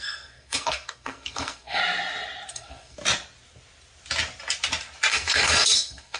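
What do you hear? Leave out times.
Light clicks and clatter of makeup containers and brushes being handled and set down on a counter.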